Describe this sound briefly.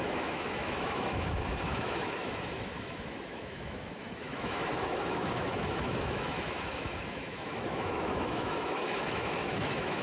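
Small waves breaking and washing up a beach of crushed shells.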